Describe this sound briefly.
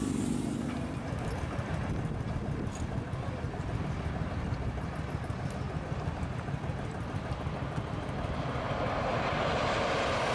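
Engines of heavy machinery running steadily.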